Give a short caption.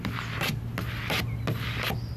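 Hard plastic card being worked over tint film on the glass of a car's rear window as the film is shrunk to the curve.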